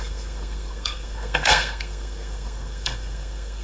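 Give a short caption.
About ten scattered light clicks and taps of plastic and metal parts being handled as a laptop-style CPU blower fan and heatsink are set back in place on a computer motherboard.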